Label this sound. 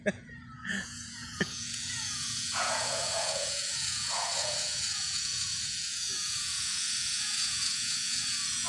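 hair clippers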